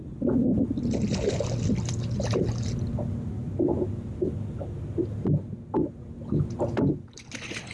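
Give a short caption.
Water lapping and splashing around a bass boat while a hooked bass is fought to the boat and netted.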